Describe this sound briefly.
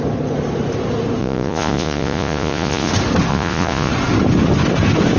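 A vehicle running, with a steady noise and a few sharp clicks.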